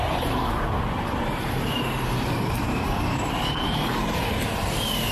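Steady city traffic noise from vehicles on wet streets, an even rumble with no single pass standing out.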